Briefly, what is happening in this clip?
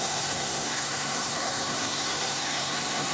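Belt grinder grinding a forged steel chopper blade: a steady loud grinding noise that dips briefly a few times as the blade is lifted off the belt.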